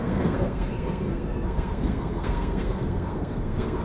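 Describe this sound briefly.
Indian express passenger train running on the line: a steady rumble of the coaches with the wheels clicking over the rails.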